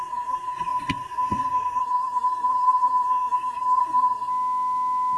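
Steady, unwavering test tone from the Cobra UK75ST CB radio's receiver: the signal generator's tone modulation recovered as audio while the detector coil is tuned for maximum recovered audio. A few faint clicks come about half a second in from the trimming tool working the core.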